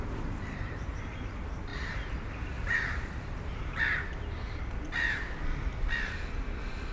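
A crow cawing over and over, about one call a second, six or seven calls that grow louder toward the middle and then fade, over a steady low background rumble.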